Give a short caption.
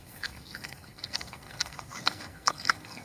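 Domestic pig chewing and smacking at soft white-mould cheese and bread: a run of irregular clicks from its mouth, some louder than others.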